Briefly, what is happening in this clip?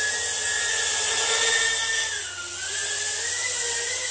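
R010 mini quadcopter drone's small electric motors and propellers buzzing with a steady high whine.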